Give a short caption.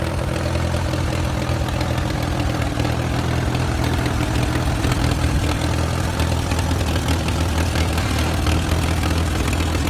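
Allis-Chalmers B tractor's four-cylinder engine running steadily as the tractor is driven slowly.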